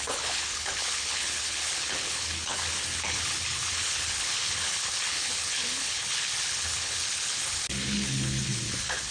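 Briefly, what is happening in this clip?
Pork and sliced ginger sizzling in a steel wok with a steady hiss, while a metal spatula stirs and scrapes, knocking against the pan in irregular sharp clinks.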